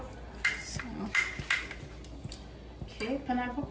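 Kitchen tongs knocking against a nonstick frying pan of cream three times, each knock with a short ring, the second the loudest. A woman's voice starts near the end.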